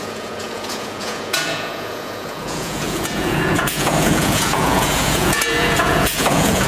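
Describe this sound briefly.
Produce-packaging machinery running: conveyors and a vertical bagging machine clattering.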